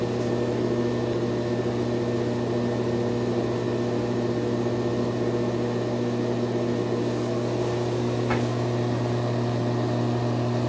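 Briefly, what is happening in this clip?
NuTone ceiling exhaust fan running steadily, a motor hum made of a low drone with a few steady higher tones.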